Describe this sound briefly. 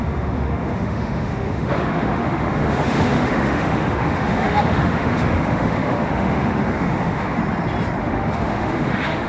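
Steady rumble of road traffic, with indistinct voices mixed in.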